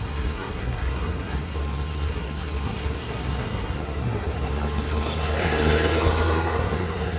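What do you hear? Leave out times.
Road traffic over a steady low rumble.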